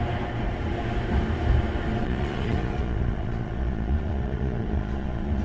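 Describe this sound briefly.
Inside the cab of a moving electric locomotive: a steady low rumble from the wheels and running gear, with a few steady humming tones from the drive.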